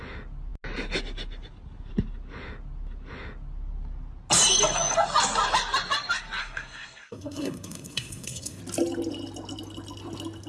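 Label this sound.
water tap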